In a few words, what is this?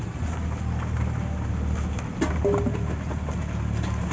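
engine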